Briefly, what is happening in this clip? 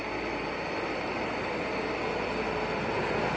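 Engine noise of passing motor traffic.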